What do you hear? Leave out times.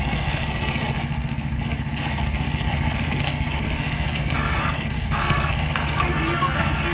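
Motorcycle engine running steadily at cruising speed, heard from on the bike, under a constant rush of wind noise.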